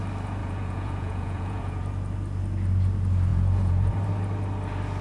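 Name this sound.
drone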